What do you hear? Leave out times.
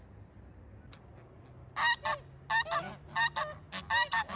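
Farmyard fowl calling loudly.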